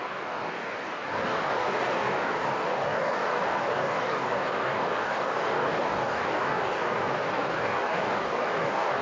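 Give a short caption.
Mountain river rushing over rocks and small rapids.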